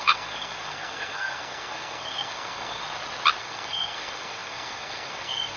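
Bowerbirds calling: two short, sharp calls, about three seconds apart, and a few brief high whistles, over the steady hiss of a trail camera's microphone.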